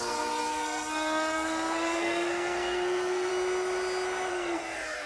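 Hand-held electric router running at speed with a steady whine while its bit cuts into a pine panel; about five seconds in it is switched off and the pitch falls as the motor spins down.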